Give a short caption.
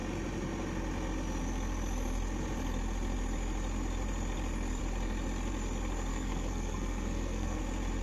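Backhoe loader's diesel engine running at steady revs under load.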